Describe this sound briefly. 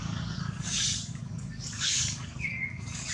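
Forest ambience.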